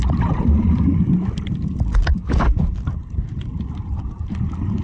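Muffled underwater sound of a snorkeler moving through the sea: a low rumble of water with scattered sharp clicks, and a louder rushing gush about two and a half seconds in.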